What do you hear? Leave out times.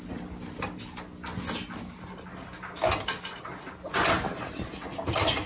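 Feather wand toy rustling and knocking against a wire pet cage as kittens bat at it with their paws.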